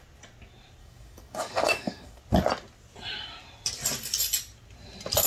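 Handbag contents being handled and set down on a table: a few knocks and clinks with rustling in between, the sharpest knock about two and a half seconds in.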